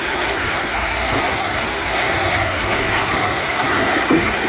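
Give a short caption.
Milking parlour machinery running: a steady mechanical drone and hiss, with a low hum that cuts in and out.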